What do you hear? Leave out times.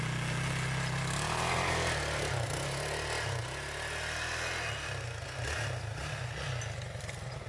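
Four-wheeler (ATV) engine running, its note rising and falling as it is throttled up and eased off several times.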